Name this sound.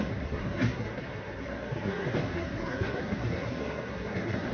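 freight train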